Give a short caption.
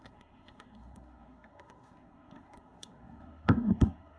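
Pliers and hands clicking and tapping on the metal mounting bracket and nut of an old NuTone bathroom fan motor during disassembly.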